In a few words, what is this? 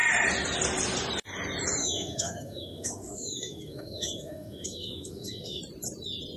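rooster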